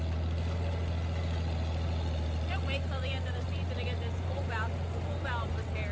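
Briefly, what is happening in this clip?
Tractor engine running steadily under way while pulling a hay rake, a loud constant low hum.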